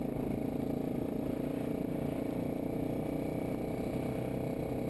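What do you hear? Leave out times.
A 2005 DS650X quad's single-cylinder four-stroke engine running under way, loud and continuous.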